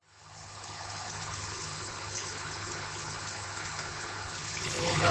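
Steady rush of running water with a low hum underneath. It fades in just after the start and grows louder near the end.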